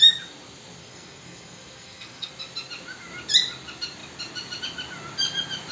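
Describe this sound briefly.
Cockatiels chirping in quick runs of repeated notes, coming in bursts with short pauses between them, with a few sharp clicks among the calls.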